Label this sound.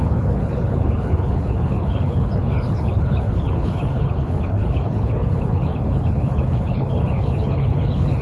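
bird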